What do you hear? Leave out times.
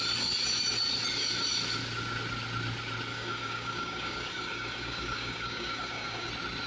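Drill press running with its bit cutting into a metal piece clamped in a vise: a steady motor hum throughout.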